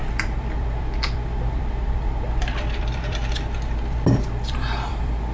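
Tableware being handled: a few light clicks, then one sharp, much louder knock about four seconds in.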